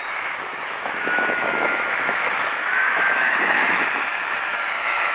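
Electric RC model triplane's brushless motor and propeller whining in flight, faint at first and getting louder as it comes closer, its pitch rising and falling with the throttle. Gusts of wind buffet the microphone.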